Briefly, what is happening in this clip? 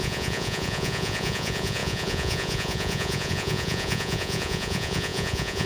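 Homemade Stirling engine running steadily at working temperature, belt-driving a modified car alternator.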